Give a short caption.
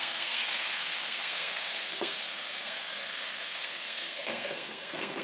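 Cornmeal-coated catfish fillets frying in oil in a skillet.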